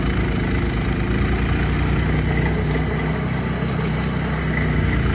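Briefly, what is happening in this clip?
Walk-behind snowblower engine running steadily as the machine clears and throws snow.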